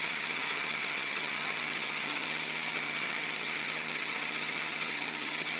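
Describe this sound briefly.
Drill-driven nibbler mounted under a table, running steadily with a fast, even mechanical rattle as its punch nibbles through the sheet being fed into it.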